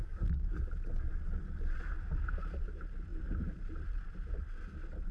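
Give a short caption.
Wind rumbling on the microphone over water noise from a kite-towed kayak moving on the water.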